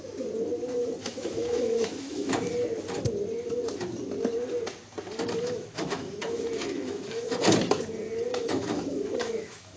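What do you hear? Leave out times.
Domestic pigeon cooing, a steady run of repeated coos, with a few sharp clicks in between.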